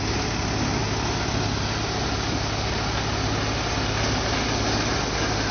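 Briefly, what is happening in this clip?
Steady, unbroken running of a Hindustan 60 tractor's diesel engine powering a belt-driven multicrop thresher as it threshes maize cobs.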